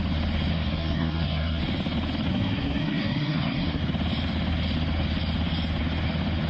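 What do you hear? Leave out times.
UH-60 Black Hawk helicopters' main rotors and twin turboshaft engines running loud and steady, with a deep rotor drone under a broad whine.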